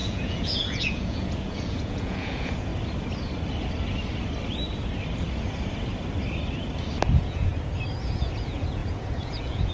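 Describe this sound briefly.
Outdoor ambience: a steady low rumble of background noise.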